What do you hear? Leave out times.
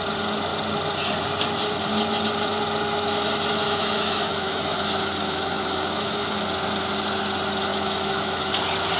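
Diesel engines of a Halla wheeled excavator and nearby tractors running steadily under load.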